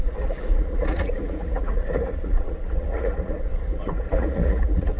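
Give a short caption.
Inflatable boat under way through choppy water: a steady rush of water and wind with a low rumble, and scattered knocks of the hull meeting the chop.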